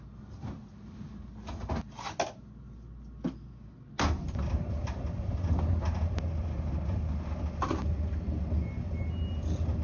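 Laundry being handled at a front-loading washer, with scattered knocks and clicks. About four and a half seconds in, a steady low machine hum starts suddenly and carries on.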